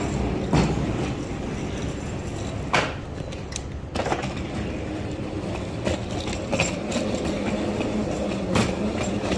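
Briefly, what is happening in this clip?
Railway platform ambience with a train's engine running.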